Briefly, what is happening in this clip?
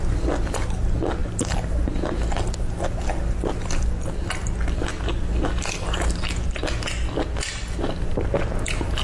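Close-miked mouth sounds of a person biting and chewing cooked baby octopus: a dense, continuous run of short clicks and smacks. A steady low hum runs underneath.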